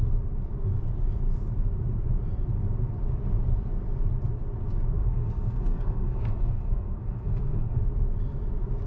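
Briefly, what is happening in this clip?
Steady road and tyre noise heard from inside the cabin of a Tesla electric car cruising at about 35 mph, a low, even rumble with no engine sound.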